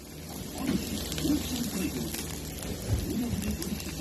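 Food sizzling on a hot cooking surface, a steady hiss that grows louder about a second in, with indistinct voices underneath.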